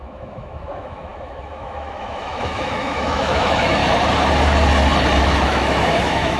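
Northern diesel multiple unit passing close by: engine and wheel noise building as it approaches, loudest about three and a half to five and a half seconds in with a low engine drone as the cars go past, then easing off.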